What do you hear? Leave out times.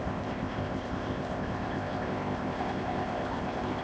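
Darjeeling Himalayan Railway toy train's diesel locomotive running steadily as it hauls its coaches past.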